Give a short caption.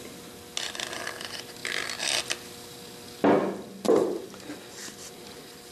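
Cast-iron parts of a lathe compound rest being handled and fitted together by hand: scattered metal clinks and scrapes.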